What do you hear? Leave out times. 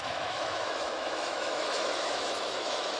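Boeing 757 freighter's jet engines on approach and landing.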